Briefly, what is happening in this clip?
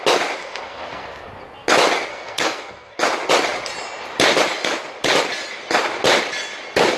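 Gunfire from several shooters at once on a firing range.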